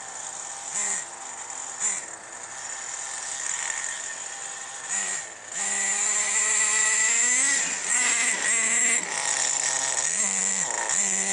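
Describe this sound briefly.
A radio-controlled car's motor revving in repeated bursts as the car drives.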